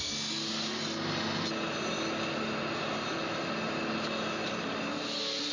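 Coal forge fire burning, a steady rushing noise as the tangs of a bundle of hoe blades heat in the coals.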